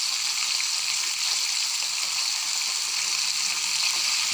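Batter-coated chicken pieces deep-frying in a pan of hot oil: a steady, even sizzle.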